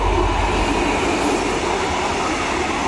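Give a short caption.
Freight train with a locomotive hauling tank wagons approaching and passing.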